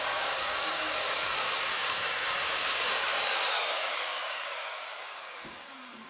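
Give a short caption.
Handheld electric router spinning up to a loud, steady high whine.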